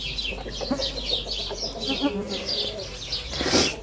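Small birds chirping continuously outdoors, in rapid, repeated high falling chirps. There is a brief rustle of hay and rabbit-fur nest lining near the end.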